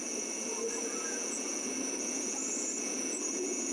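Night insects trilling in a steady high-pitched chorus, with repeated short pulsed chirp runs, over a faint low steady rumble.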